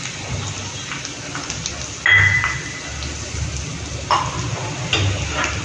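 Crushed garlic cloves frying gently in a little oil in a nonstick pan: faint sizzling with a few sparse pops and crackles. The sharpest is a ringing click a little over two seconds in.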